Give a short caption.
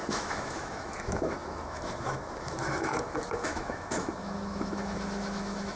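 Fire burning behind the closed glass door of a multi-fuel stove, crackling with a handful of sharp, irregular pops.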